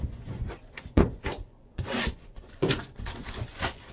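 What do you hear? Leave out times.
A 2015 Panini Immaculate Baseball card box being opened by hand: its sleeve slid off and the lid lifted, with a run of knocks, scrapes and rustles.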